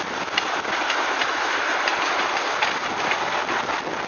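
Passenger train of private railroad cars rolling past, a steady sound of wheels on rail with light clicks about twice a second from the wheels crossing rail joints.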